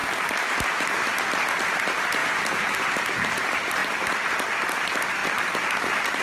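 Audience applauding steadily, a dense mass of hand claps filling the hall.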